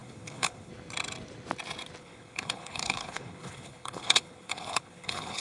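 Hand screwdriver driving radiator mounting screws into a PC case panel: irregular small clicks and short scrapes of screw and driver tip against metal, with one sharper click about four seconds in.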